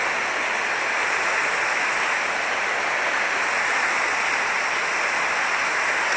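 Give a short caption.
Shallow river water rushing steadily over stones.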